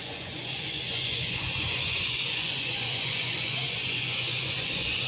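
Gravity-feed paint spray gun hissing steadily as compressed air atomises paint, coming on about half a second in, over a steady low hum.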